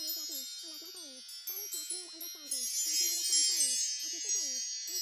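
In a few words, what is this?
wind chimes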